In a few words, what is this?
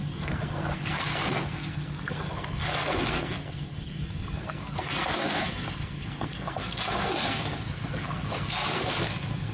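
water splashing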